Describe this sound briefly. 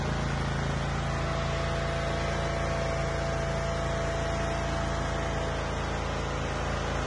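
Toro Wheel Horse 16-38 HXL lawn tractor engine running steadily.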